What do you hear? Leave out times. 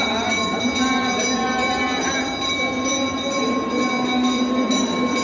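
Temple bells ringing continuously in rapid strokes, with sustained high ringing tones, over men chanting.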